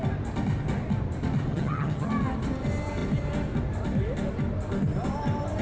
Sao Paulo, entrance to the Mercado Municipal (market hall)